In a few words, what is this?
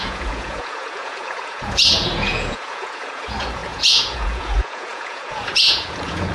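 ultramarine grosbeak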